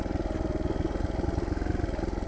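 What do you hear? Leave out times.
Suzuki DR200's single-cylinder four-stroke engine running under way off-road, its pitch rising and falling as the throttle is opened and closed, with several stronger surges of revs.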